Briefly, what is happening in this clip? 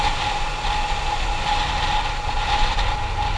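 Motorcycle riding along.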